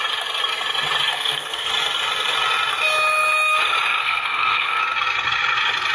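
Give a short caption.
OO gauge model diesel locomotive running slowly and pulling coal hopper wagons along the track, a steady mechanical running sound with faint wavering tones.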